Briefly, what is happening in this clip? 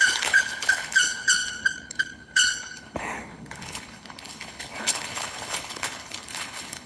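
Labrador puppies tugging at a plush toy.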